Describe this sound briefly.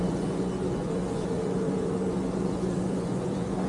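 A steady mechanical hum, with a low drone and a higher tone held level over a wash of noise.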